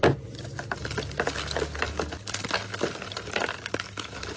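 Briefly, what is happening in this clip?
Hands crushing and crumbling blocks of dyed chalk heavily coated in purple chalk powder: an irregular run of crisp crunches and crackles over a soft powdery crumbling.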